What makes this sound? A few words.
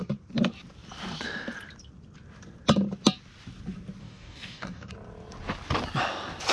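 cast net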